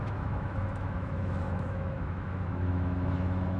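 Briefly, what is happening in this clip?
Audi RS Q3's turbocharged five-cylinder running at part throttle with its exhaust flaps held open by a flap-control module, giving a deep, bassy exhaust drone.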